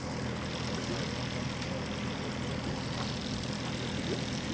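Steady engine drone: a constant low hum over an even hiss, with no change in pitch or loudness.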